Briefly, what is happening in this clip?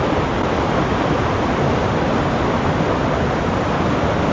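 Mountain stream rushing, a steady, even wash of running water.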